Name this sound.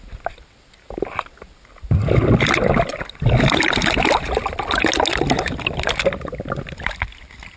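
water splashing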